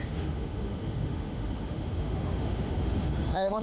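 Steady low outdoor rumble, with a person's voice speaking briefly near the end.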